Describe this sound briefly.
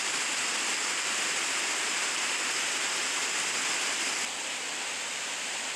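Mountain creek rushing over rocks and small rapids.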